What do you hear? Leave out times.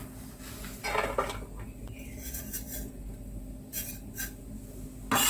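Chef's knife chopping garlic on a bamboo cutting board.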